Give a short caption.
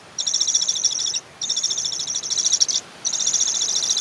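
Parakeet chicks begging at the nest.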